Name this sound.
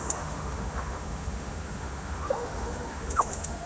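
hound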